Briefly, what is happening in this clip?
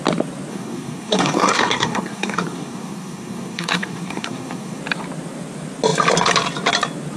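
Steamed mussels being ladled with a metal slotted spoon from a stainless steel pot onto a plate.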